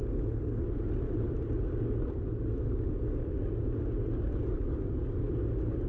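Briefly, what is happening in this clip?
Steady wind rush and road rumble on a handlebar-mounted camera of a road bike ridden at speed.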